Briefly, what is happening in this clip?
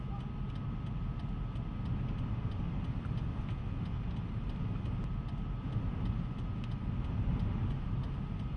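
Vehicle engine idling: a steady low rumble, with a faint steady high whine above it.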